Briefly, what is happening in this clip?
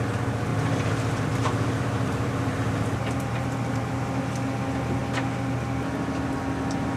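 Engine of a wooden seine boat running steadily, a constant low hum heard from the open deck.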